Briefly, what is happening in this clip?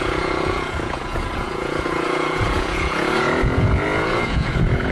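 Rusi KR 125 dirt bike's engine running under way, its pitch rising and falling with the throttle, with wind buffeting the microphone.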